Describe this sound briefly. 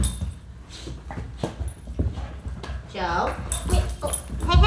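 A dog whining and crying in excitement.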